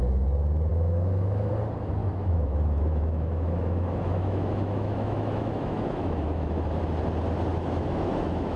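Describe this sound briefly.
A car driving along a winding road: the engine running under steady heavy wind and road noise on an outside-mounted camera.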